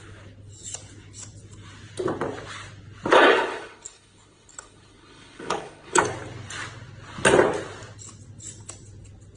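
Grooming scissors snipping at a dog's coat, light clicks, with several knocks as tools and hands move on the grooming table, the loudest about three and a half seconds in. A faint low hum runs underneath.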